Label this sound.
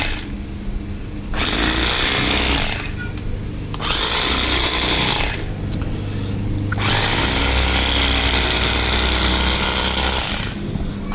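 electric knife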